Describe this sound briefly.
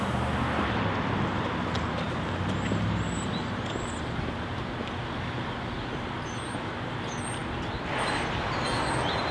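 Steady road-traffic noise from a nearby street.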